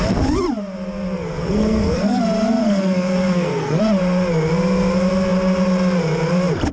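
FPV freestyle drone's motors and propellers whining, the pitch swelling up and down with throttle changes, then cutting off suddenly about six and a half seconds in.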